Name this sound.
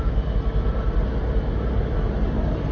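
train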